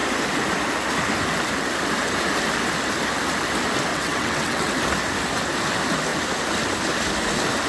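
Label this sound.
creek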